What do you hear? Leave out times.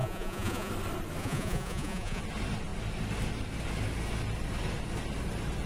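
Inside a moving truck's cab: the engine's steady low drone under road noise, with the cab rattling and clicking.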